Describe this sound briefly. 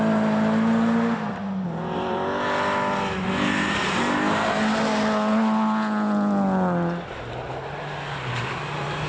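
Rally cars at full throttle on a gravel stage, one after another, their engines held at high revs with the pitch rising and dipping through throttle lifts and gear changes.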